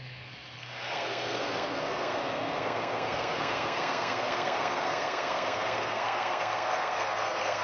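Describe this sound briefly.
Twin-engine turboprop airliner at full power on the runway.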